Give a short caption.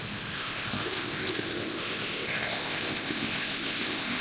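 N-gauge Micro Ace Keio 9000 series model train running on the track.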